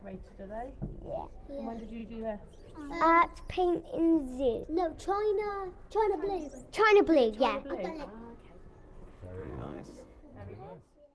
Tiles display with 3/4L